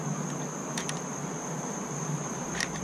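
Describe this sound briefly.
Steady high trilling of an insect chorus, crickets, with a few light metal clicks of an Allen wrench on the awning motor's mounting bolts.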